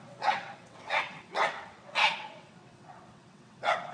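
Small dogs, a dachshund and a little white dog, barking in short, sharp barks at people passing by: four barks in the first two seconds or so, a pause, then two quick barks near the end.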